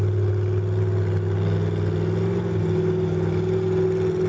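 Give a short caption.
Lifted pickup truck's engine pulling under load as the truck drives through a mud pond.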